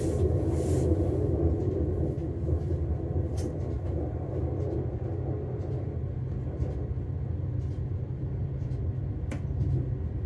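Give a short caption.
Diesel train running along the track.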